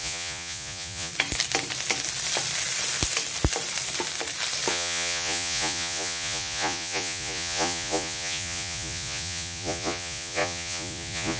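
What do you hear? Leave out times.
Scattered clicks and crackles from hot oil and a wooden spatula in a stainless steel wok.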